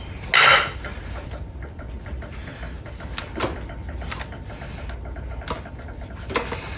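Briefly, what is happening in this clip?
Hand inseaming on a leather shoe.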